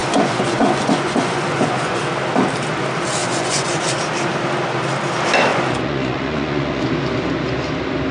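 Wild boar meat being carved with a long knife on a cutting board: the blade scrapes through the meat, and the knife and meat knock against the board several times in the first three seconds, with one louder knock at about five and a half seconds. A steady background noise runs underneath.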